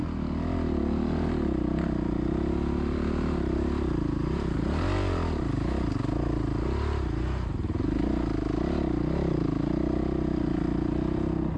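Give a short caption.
Dirt bike engine running under the rider, its pitch rising and falling repeatedly as the throttle is worked over rough trail.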